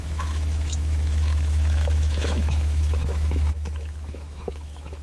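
A man biting into and chewing a crispy chicken burger, faint crunching and wet mouth clicks. Under it a steady low hum that drops away sharply about three and a half seconds in.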